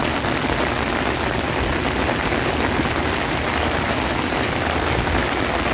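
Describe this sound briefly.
Heavy rain falling steadily, a dense even hiss of drops hitting grass, puddles and pavement.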